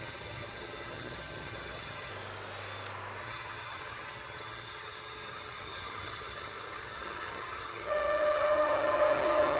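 Skateboard wheels rolling steadily over tarmac at speed down a steep hill. About eight seconds in, a louder steady chord of several held tones comes in over it.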